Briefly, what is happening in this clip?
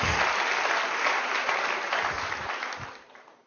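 Studio audience applauding.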